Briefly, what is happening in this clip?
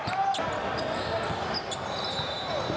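Live basketball game in a large gym: crowd and players' voices chattering, a basketball dribbling on the hardwood floor, and a few short high sneaker squeaks.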